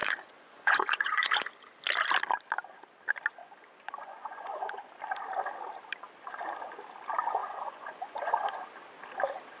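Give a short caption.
Water sloshing and gurgling, heard muffled on a submerged camera.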